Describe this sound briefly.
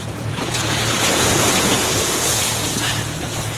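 Heavy splashing of churned water as a tiger shark thrashes at the surface beside a boat, swelling to its loudest mid-way, over the boat's steady low motor hum.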